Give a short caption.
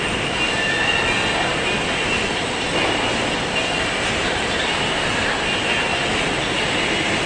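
Steady background hubbub with faint, indistinct voices and no distinct events.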